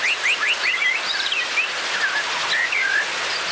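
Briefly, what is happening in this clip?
White-rumped shama singing a varied, continuous run of whistles, chirps and rapid trills, over a steady hiss.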